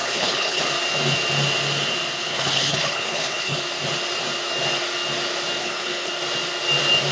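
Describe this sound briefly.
Electric hand mixer running steadily with a high whine, its beaters whipping double cream in a glass bowl toward soft peaks.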